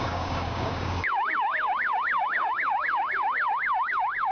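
Street noise with a low steady hum for about a second and a half, then a loud siren in a fast up-and-down yelp, about three sweeps a second.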